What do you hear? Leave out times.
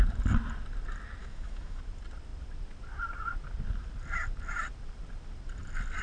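A spinning reel whirring in short runs as line is wound back in on a hooked bluefin tuna, over a steady rumble of wind on the microphone.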